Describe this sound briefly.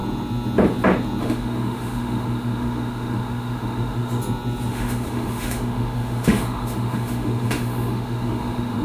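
Steady low electrical hum.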